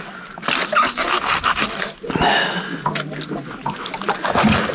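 Filleting knife scraping and crunching as it cuts a fillet off a largemouth nannygai on a plastic cutting board, with a sharper knock near the end.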